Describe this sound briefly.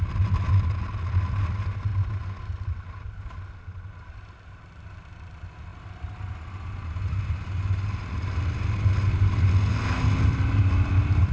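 Harley-Davidson FLHT's V-twin engine running under way with road rumble.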